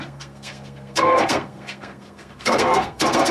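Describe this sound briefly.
Loud metallic clanks of a car body shell being handled onto a wheeled dolly.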